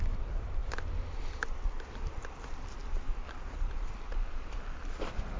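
Footsteps on a gravel and grass verge under a steady low rumble of wind on the microphone, with a few sharp clicks.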